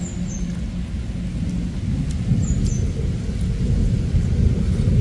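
Thunder rumbling low and growing louder toward the end, over steady rain.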